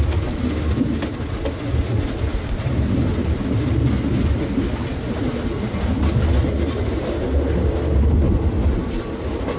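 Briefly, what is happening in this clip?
Passenger train carriages running on the rails, heard from an open window.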